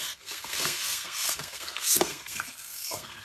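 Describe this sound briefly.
Cardboard box, foam inserts and plastic bag rustling and scraping as an electric contact grill is pulled out of its packaging.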